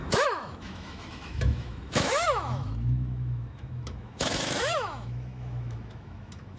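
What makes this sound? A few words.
impact wrench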